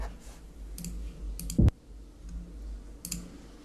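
A few sharp computer mouse clicks, with one louder, deeper thump a little before two seconds in.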